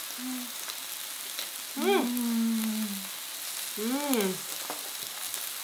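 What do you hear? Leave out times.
Steaks sizzling on a hot tabletop grill plate.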